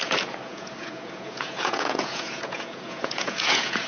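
Pages of a picture book being turned and handled: paper rustling and crinkling in three short bursts, one at the start, one about halfway through and one near the end.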